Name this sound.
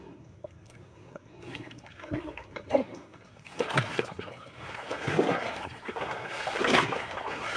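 water splashing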